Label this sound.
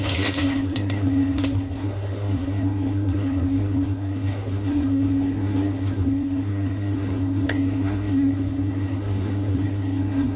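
packet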